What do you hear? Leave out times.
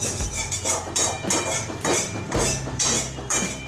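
A spatula scraping and knocking against a metal kadai in quick, irregular strokes, stirring potatoes through a thick spice masala as it is cooked down.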